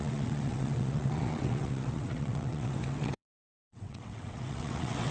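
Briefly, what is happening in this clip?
Wind and water rushing along a schooner under way, an even noisy wash with a steady low drone underneath.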